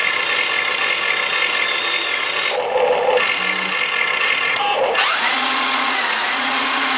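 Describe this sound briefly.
Electric motors of a Huina 1593 RC excavator whining under load as the boom and bucket lift a 12V cordless drill and the upper body swings round.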